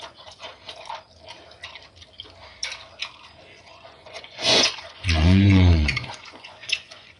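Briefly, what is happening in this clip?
Close-up chewing and biting of meat off the bone, a run of small wet clicks and smacks.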